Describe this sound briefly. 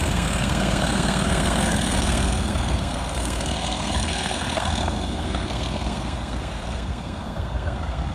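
Class 37 diesel locomotives' English Electric V12 engines and the train's wheels on the rails as a test train passes at speed with a locomotive at each end.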